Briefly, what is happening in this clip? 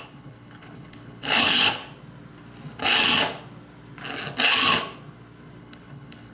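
Extra-slim triangular file sharpening the teeth of a Spear and Jackson dovetail saw.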